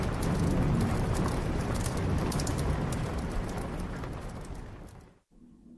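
Rain ambience: a steady hiss of rainfall with scattered pattering drops, fading out gradually over about five seconds.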